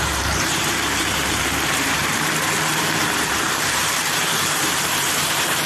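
Okra frying in hot oil in a pan with tomatoes and onions, stirred with a wooden spatula: a steady sizzle that grows a little louder about four seconds in.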